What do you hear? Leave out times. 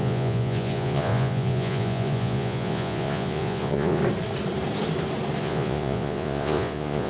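Steady mechanical drone of airport and aircraft ground machinery heard from inside a jet bridge, with a low hum and a couple of held tones, light clicks and faint voices over it.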